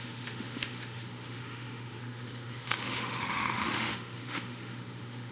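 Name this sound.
plastic mailer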